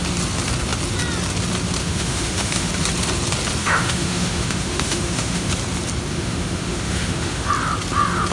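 A large flock of American crows cawing: one falling caw about three and a half seconds in and three quick caws near the end, with a faint call earlier. A steady low hum and hiss run underneath.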